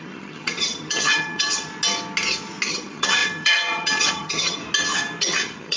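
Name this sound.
ladle and wok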